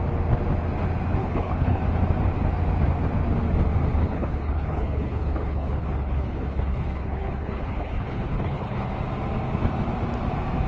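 Honda NC750X motorcycle's parallel-twin engine running steadily under way, mixed with a constant rush of wind and road noise.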